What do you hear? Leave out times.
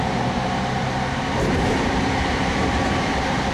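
Inside the cabin of a JR Kyushu 813 series electric train at speed: steady rumble of wheels on rail, with a low motor hum that steps up in pitch a few times as the train gathers speed.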